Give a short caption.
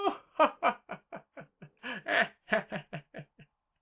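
A person laughing in several bouts of quick 'ha-ha' pulses, some bouts falling in pitch.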